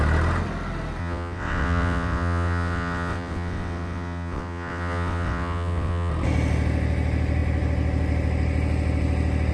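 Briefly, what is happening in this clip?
Tractor engine running while working.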